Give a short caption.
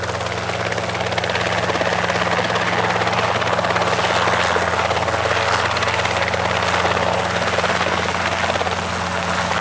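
An aircraft passing: a steady engine drone with a wide rushing noise.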